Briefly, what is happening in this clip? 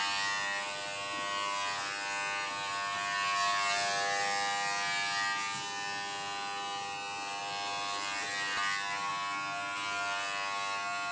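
Corded WAHL Pet-Pro electric pet clipper running with a steady buzz as it shears through a small dog's long coat.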